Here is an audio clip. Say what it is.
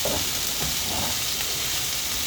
Sound effects > Human sounds and actions
FOODCook fry pan frying MPA FCS2
frying ingredients in a pan
frying, oil, pan